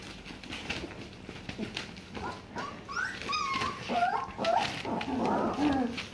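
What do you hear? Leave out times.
Young border collie puppies, about four weeks old, giving short high whimpers and yips here and there.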